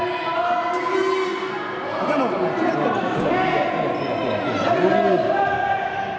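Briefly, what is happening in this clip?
A handball bouncing on the sports hall floor as players dribble, among many children's high-pitched shouts and cheers echoing around a large hall.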